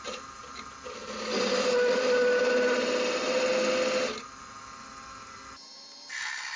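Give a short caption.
Wood lathe with a turning tool cutting into a spinning wooden hammer-handle blank.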